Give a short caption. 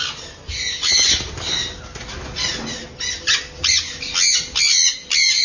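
Caged conures squawking: shrill, high-pitched calls in short repeated bursts.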